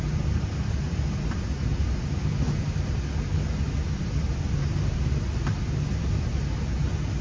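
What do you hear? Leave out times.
Steady low rumble heard inside an Airbus A320 cockpit: the aircraft's engine and running noise, even throughout with no distinct events.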